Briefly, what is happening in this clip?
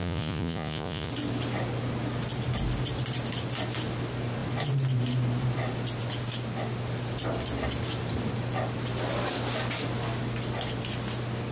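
Scissors snipping through wet hair in short runs of quick clicks over a steady low hum, with a dog whimpering now and then.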